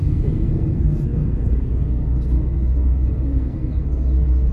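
Fiat car's engine and road noise heard from inside the cabin while driving: a steady low rumble.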